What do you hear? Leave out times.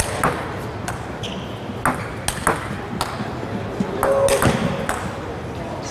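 Table tennis rally.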